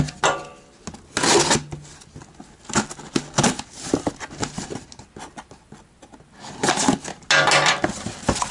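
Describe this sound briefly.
A cardboard shipping box being opened: its tape slit with a knife.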